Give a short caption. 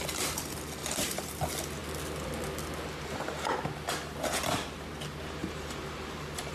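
Cardboard trading-card blaster box being opened by hand: scattered sharp clicks, taps and tearing as the flap is pried and pulled open.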